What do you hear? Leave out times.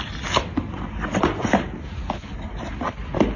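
Black cardboard gift boxes being handled, lifted and shuffled against one another: irregular light knocks and taps.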